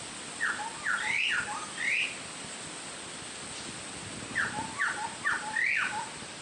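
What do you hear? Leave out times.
Chestnut-backed scimitar babbler (Pomatorhinus montanus) singing in four bouts of quick whistled notes, many of them falling sharply in pitch.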